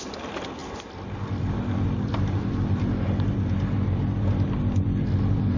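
A steady, low engine-like hum that sets in about a second in and grows louder, over the rush of wind and road noise of a road bike.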